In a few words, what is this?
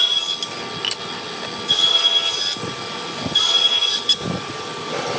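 table saw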